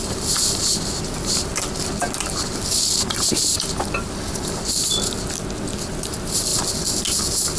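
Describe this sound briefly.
Eating sounds: chewing and wet mouth and finger sounds in short clicks and smacks, with a spoon clinking against a dish now and then.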